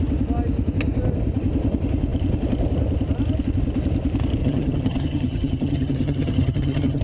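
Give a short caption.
Dirt-bike engines idling and running at low revs, a steady low engine sound.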